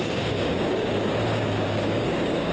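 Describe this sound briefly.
Freefall wind rushing hard over a helmet-mounted camera's microphone during a skydive.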